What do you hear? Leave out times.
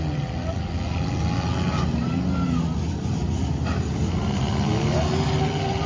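Engines of compact demolition derby cars running and revving hard in the arena, with a few sharp crashes of cars colliding. A crowd shouting and cheering close by.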